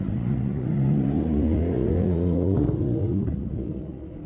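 A motor vehicle engine revving close by, its pitch rising over about three seconds before it fades away.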